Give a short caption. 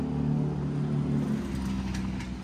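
Street traffic.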